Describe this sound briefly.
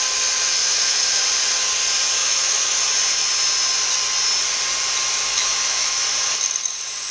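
Handheld electric belt file (power file) running steadily with a steady whine while the edge of a small aluminium badge is sanded against the belt.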